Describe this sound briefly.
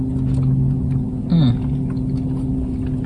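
Steady low hum of a car heard inside the cabin, with light rustling and clicks of fast-food packaging and a paper fries carton.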